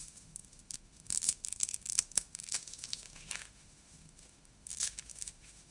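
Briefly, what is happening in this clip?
Dry soap curls crunching and crackling as they are broken apart, in irregular crisp bursts.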